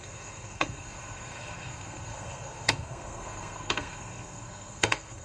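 Wooden spatula stirring and tossing rice noodles and vegetables in a stainless steel frying pan, over a steady sizzle. About six irregular sharp knocks come from the spatula striking the pan.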